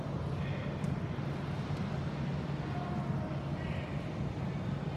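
A steady low hum over a continuous even rumbling noise, like vehicle road noise.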